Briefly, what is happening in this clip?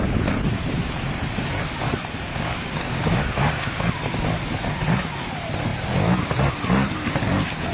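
Pre-65 classic trials motorcycle engines revving up and down as the bikes pick their way over rocks in a stream bed, with people's voices at times.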